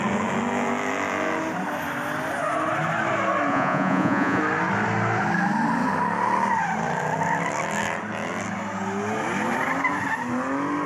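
Drift cars sliding in tandem: their engines rev up and down over and over while the tyres screech continuously through the slide.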